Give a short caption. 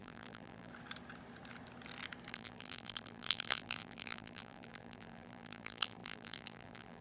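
Clicks, snaps and plastic rubbing of a vintage G1 Transformers Hot Rod toy being handled and transformed, its parts swinging and clicking into place in irregular bunches. A steady low hum lies underneath.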